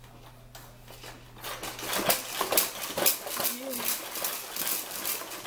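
The plastic toys and frame of a baby's activity jumper clicking and rattling several times a second as the baby bounces and bats at them, starting about one and a half seconds in. The baby gives a short coo.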